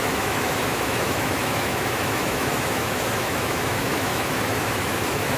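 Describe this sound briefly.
Rain falling steadily on a tin roof: a dense, even hiss with no single drops or pauses standing out.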